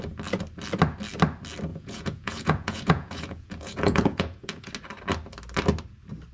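Hand socket ratchet clicking in quick, irregular strokes as the fuel pump flange bolts are run down into the tank's metal nuts, stopping shortly before the end.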